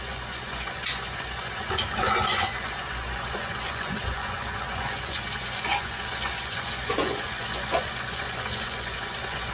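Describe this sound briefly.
Green vegetables sizzling and steaming in a nonstick frying pan, with a wooden spatula knocking and scraping against the pan as they are stirred. Scattered sharp knocks.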